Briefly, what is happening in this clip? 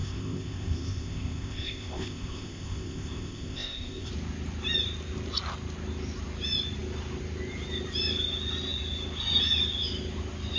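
Forest ambience. Short, high bird chirps repeat again and again over a steady low hum.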